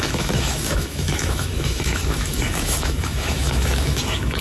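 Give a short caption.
15-day-old Maine Coon kittens mewing: short, thin, high-pitched squeaks now and then.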